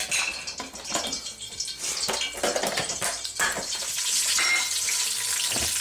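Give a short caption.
A few knocks and clatter as a plastic blender jug and lid are handled.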